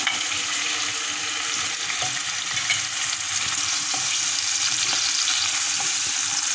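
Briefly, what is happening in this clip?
Sausage slices and chicken chunks sizzling steadily as they fry in hot oil in a pan, with a few light clicks as they are stirred.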